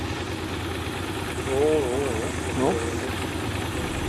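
Motorcycle engine running at low revs with a steady low rumble, the bike idling or creeping through slow traffic. A man's voice speaks briefly past the middle.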